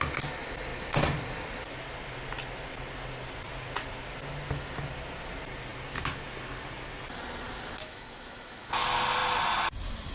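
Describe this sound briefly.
Light clicks and taps of hands fitting a plastic end cap onto a 3D-printed battery housing.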